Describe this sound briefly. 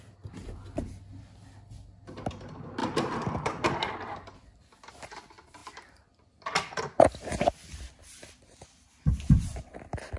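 An O scale model train car and its cardboard box being handled during unboxing: rustling of box and packing, broken by a series of sharp knocks and thunks at uneven intervals.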